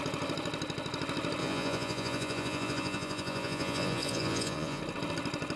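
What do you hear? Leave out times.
Air-cooled single-cylinder Honda-clone engine on a longtail mud motor, fitted with an SPS exhaust header, running at a steady throttle as it pushes a jon boat.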